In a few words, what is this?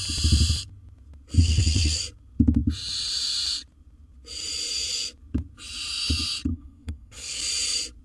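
barn owl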